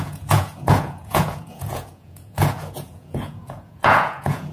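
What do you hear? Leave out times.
A couple of heavy thuds as a metal meat mallet crushes garlic and shallots on a wooden cutting board.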